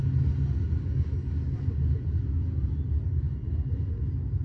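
Loaded covered-hopper grain train rolling away down the track: a steady low rumble that slowly fades.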